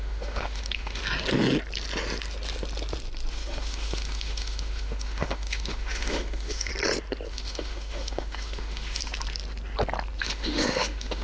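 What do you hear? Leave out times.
Close-up biting and chewing of soft braised pork belly: irregular mouth clicks and smacks.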